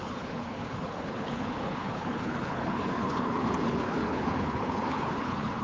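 A motor vehicle passing, its engine and road noise swelling to a peak about three to five seconds in and then easing off.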